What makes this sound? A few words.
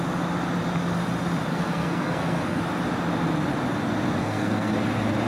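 whistle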